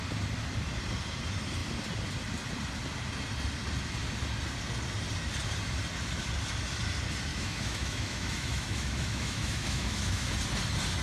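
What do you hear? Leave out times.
Double-stack intermodal freight train's loaded well cars rolling past: the steady, low rumble of steel wheels on the rails.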